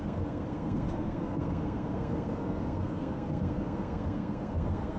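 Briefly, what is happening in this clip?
Road noise of a car in motion: a steady low rumble of tyres and wind, with a few short knocks.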